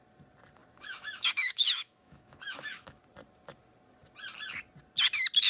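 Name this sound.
conure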